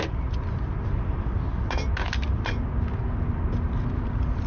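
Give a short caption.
Sharp clicks and knocks of objects and a rubber floor mat being handled and pulled out of a car's interior, in three clusters.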